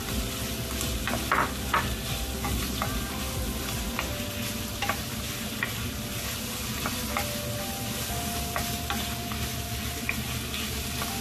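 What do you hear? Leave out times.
Food sizzling and frying in a pan while it is stirred.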